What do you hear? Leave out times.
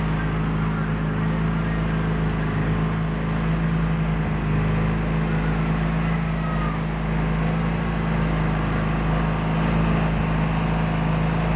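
Craftsman garden tractor engine running steadily while the tractor pulls a ground-working implement through loose soil.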